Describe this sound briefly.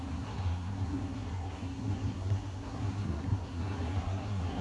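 Interior running noise of a Muni Siemens S200 light rail car in motion: a steady low rumble from the wheels and running gear.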